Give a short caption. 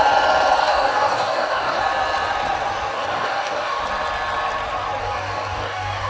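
HO-scale model train, a Rapido ALCO PA diesel A-B set pulling freight cars, rolling past on the layout track.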